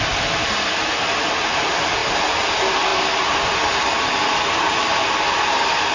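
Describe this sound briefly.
Steam locomotive, Somerset & Dorset Joint Railway 7F 2-8-0 No. 53809, giving a loud, steady hiss of escaping steam, typical of blowing off at the safety valves while standing.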